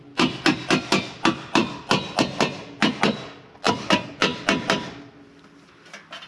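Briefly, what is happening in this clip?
Rubber mallet tapping a hubcap back onto a car wheel.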